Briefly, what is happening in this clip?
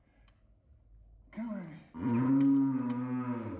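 Cow in labour bellowing as her calf is pulled with a calf jack during a hard assisted birth.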